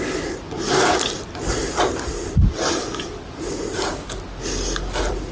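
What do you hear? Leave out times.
Metal putty knife scraping filler onto a wooden door post and smoothing it, in many short, irregular strokes with occasional sharp ticks of the blade.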